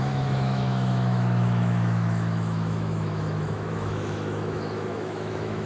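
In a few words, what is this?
jet airliner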